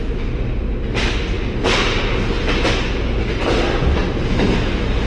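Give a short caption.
Ice hockey play on an indoor rink.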